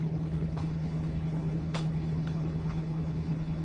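A steady low hum with a few faint ticks, the clearest about two seconds in.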